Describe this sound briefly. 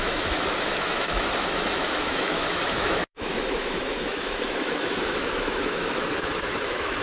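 A low-flowing mountain stream running over rocks into a pool, a steady rushing of water.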